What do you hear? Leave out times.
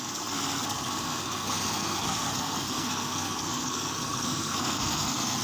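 Fiat tractor's diesel engine running steadily as it pulls a reaper through standing wheat.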